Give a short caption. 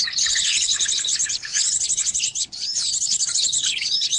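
Many small songbirds chirping and trilling at once, a dense, busy chorus of fast, high, overlapping calls: a bird-lure (suara pikat) recording for drawing in small birds.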